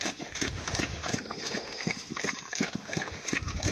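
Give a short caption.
Pigs and a horse eating wet mash from feed bowls: a dense, unbroken run of wet slurping, smacking and chomping.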